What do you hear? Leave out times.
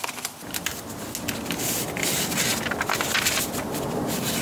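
Paper rustling and crinkling in quick, irregular bursts as a handful of mail envelopes and mailers is handled and a letter unfolded.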